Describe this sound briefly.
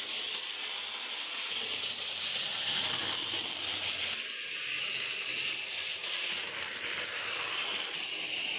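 Hornby OO gauge Class 37 model diesel locomotive running fast round the track: a steady electric-motor whir with clicking of wheels on the rails, louder as the loco passes close by.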